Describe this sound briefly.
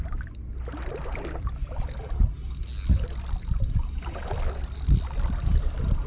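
Small spinning reel being cranked through a lure retrieve, its gears whirring in stretches with short pauses, over a steady rumble of wind on the microphone.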